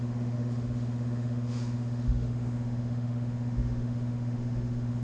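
Steady low electrical hum of room noise, with two soft low thumps in the middle.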